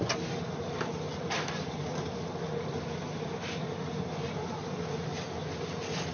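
Several light clicks and knocks as a CRT television's circuit board and its wiring are handled and turned over, over a steady background hum.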